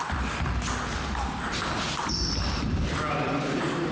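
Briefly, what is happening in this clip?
Celluloid-style table tennis ball clicking off rubber bats and the table during rallies, sharp ticks coming in runs with short gaps between points, over people talking in a large hall.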